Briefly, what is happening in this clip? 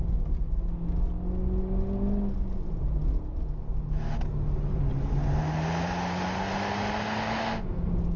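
Honda Civic Type R FK8's 2.0-litre turbocharged four-cylinder engine driven hard through the gears, its pitch climbing under acceleration and dropping at each gear change.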